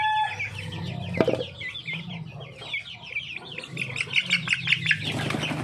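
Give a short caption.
A flock of chickens peeping and clucking without pause.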